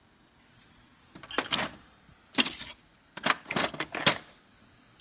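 Steel hand tools clinking and clanking against one another in a tool chest drawer as they are put down and picked up. There are three bursts of short metallic knocks, about one and a half seconds in, at two and a half seconds, and from three and a half to four seconds in, the last the loudest.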